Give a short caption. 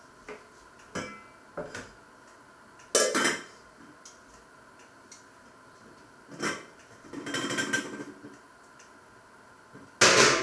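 Dishes and cookware being handled in a kitchen: a run of knocks, clinks and clatters.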